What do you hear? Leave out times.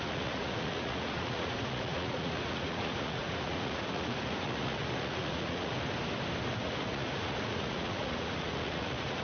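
Water rushing down a small cascading waterfall over rock ledges, a steady, unbroken rush.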